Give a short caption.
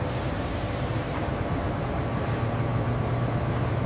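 Steady industrial machinery ambience: an even hiss over a constant low hum.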